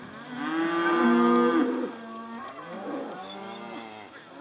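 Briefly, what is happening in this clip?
Herd of beef cattle bawling as they are driven along a road. Many long moos overlap one after another.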